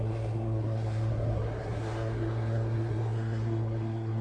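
Boat engine running at a steady speed under way, a constant low hum, with wind on the microphone and water noise.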